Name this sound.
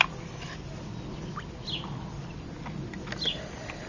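bird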